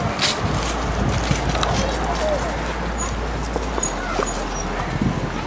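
Children's voices chattering in the background over outdoor ambience, with a steady low hum underneath.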